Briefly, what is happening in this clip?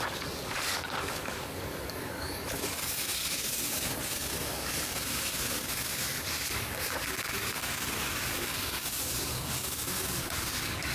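Rustling of the paper-backed HeatnBond Lite fusible web as it is handled and laid on fabric.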